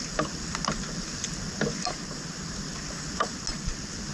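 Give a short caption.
Hands clearing debris out of a flooded roadside storm drain.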